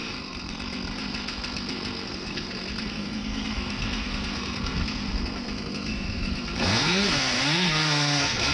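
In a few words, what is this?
chainsaw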